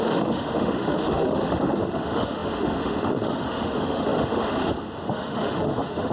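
Passenger train coach running at speed: steady rumble and clatter of wheels on the rails and the carriage rattling, with wind rushing on the microphone at the open window.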